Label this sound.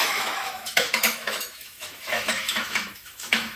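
cutlery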